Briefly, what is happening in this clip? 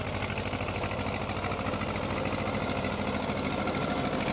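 Eicher 364 tractor's two-cylinder air-cooled diesel engine running steadily under load while driving a rotavator through the soil.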